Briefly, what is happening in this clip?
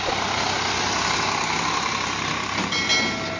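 Swaraj 744 FE tractor's three-cylinder diesel engine running as it pulls a loaded trolley past.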